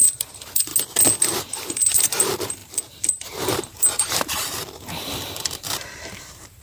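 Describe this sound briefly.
Steel links of a Trygg studded tractor tire chain and its lever fastener clinking and rattling as the outside connector is hooked up by hand.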